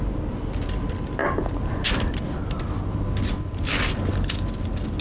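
Silicone pastry brush spreading melted butter over parchment paper on a metal baking sheet: a handful of short, soft swishes and taps at irregular intervals, with the brush also dipping into a small glass bowl of butter.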